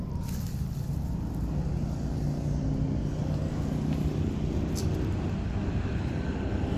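A steady low rumble of a motor vehicle engine running, with a faint steady hum that joins about one and a half seconds in.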